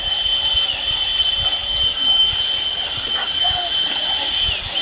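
Cordless drill running steadily at high speed, its motor whining, spinning a drill bit wrapped in sandpaper to sand open a hole in a thick wooden cover board. The whine drops briefly in pitch about a second in and again near the end, as the bit loads up against the wood.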